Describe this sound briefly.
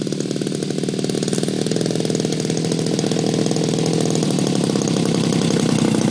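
Engine of a radio-controlled scale P-51 Mustang model running at idle as the plane taxis on grass.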